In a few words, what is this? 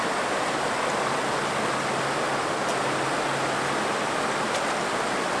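stream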